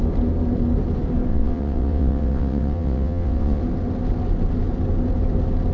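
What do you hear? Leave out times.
Steady engine and tyre noise heard inside a motorhome's cab as it drives along a wet motorway exit ramp, mostly a low rumble with a faint steady drone above it.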